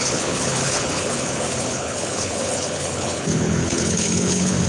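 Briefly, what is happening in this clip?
Fried pork pieces tipped from a metal fry basket into a wire-mesh strainer.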